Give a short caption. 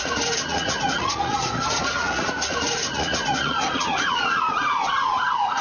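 Police car siren sounding.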